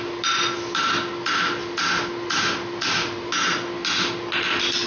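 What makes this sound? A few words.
hammer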